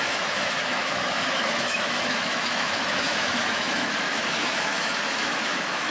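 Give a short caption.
Class 771 diesel locomotive and class 140 electric locomotive, coupled together, rolling past on the rails. The running noise grows steadily louder as they approach and is loudest as they pass.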